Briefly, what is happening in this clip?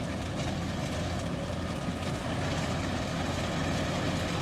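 Kubota DC70 combine harvester's diesel engine running steadily under load as it harvests flattened rice, getting louder as it comes closer.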